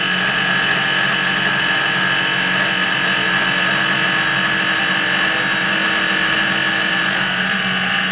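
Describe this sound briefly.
CNC glass edge-polishing machine running, its spindle head working a wheel along the edge of a glass sheet: a steady mechanical whine with several held tones.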